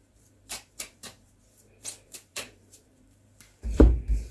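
A tarot deck being shuffled by hand: a string of short, sharp card flicks and slaps. About four seconds in, a louder thump and rustle as the hand and cards come down on the wooden table.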